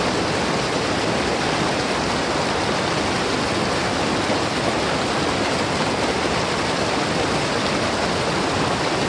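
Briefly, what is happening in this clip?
Fast-flowing Alas River rushing through whitewater rapids between boulders: a steady, unbroken wash of water noise. The current is fairly strong.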